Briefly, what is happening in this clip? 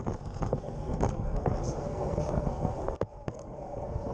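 Wind rushing over the microphone of a handlebar-mounted camera on a moving road bike, with tyre and road noise and frequent short rattles and knocks as the bike rolls over the rough road surface.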